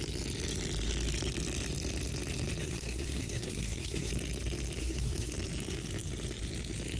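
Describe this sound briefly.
Water from a garden hose running and splashing into a pond: a steady rushing noise.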